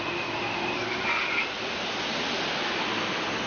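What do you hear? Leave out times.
Metro-North electric multiple-unit commuter train passing close along a station platform: a loud, steady rush of wheels on rail and running gear.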